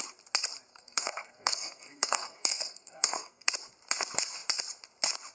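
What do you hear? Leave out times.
Suppressed pistol shots through a .45-calibre Liberty Miranda suppressor.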